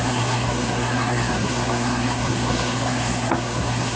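A steady low machine hum, even in level, with one short click a little before the end.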